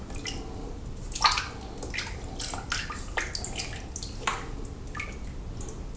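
Irregular splashes and drips of water at a washbasin, a dozen or so short wet sounds with no steady tap flow, during a wet shave.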